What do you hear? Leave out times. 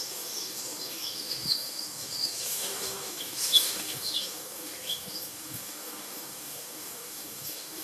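Outdoor ambience of small birds chirping and twittering in short repeated phrases over a faint steady hum.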